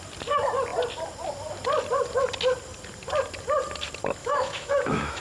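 A dog barking in quick runs of short, high yelping barks, several bursts over about five seconds, with a single sharp click about three and a half seconds in.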